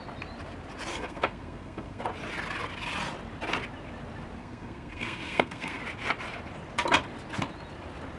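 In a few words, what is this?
hand saw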